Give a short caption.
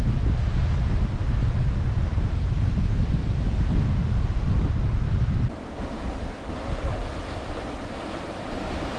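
Ocean waves washing on the shore with wind buffeting the microphone.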